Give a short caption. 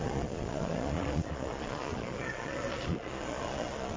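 Shopping-mall background noise.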